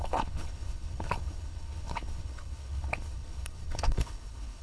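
Close-miked swallowing of toffee nut latte drunk from a takeaway cup's lid: about five gulps, roughly one a second, with a sharp click about four seconds in.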